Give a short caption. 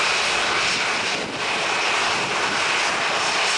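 Boeing 737-800's CFM56-7B turbofan engines running at taxi idle as the airliner rolls slowly in to the gate.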